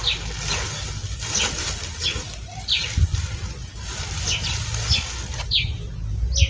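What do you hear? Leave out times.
Small birds chirping.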